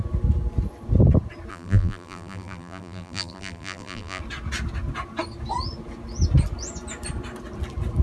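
A dog panting in quick, even breaths, about four a second, then a few short bird chirps.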